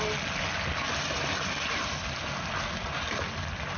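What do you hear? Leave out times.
Beef slices in a soy and oyster sauce sizzling in a nonstick frying pan, stirred with a wooden spatula.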